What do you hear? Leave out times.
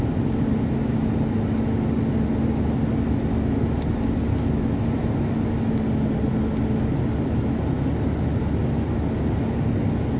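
Jet airliner cabin noise in cruise: the steady rush of the engines and airflow heard inside the cabin, with a steady low hum underneath.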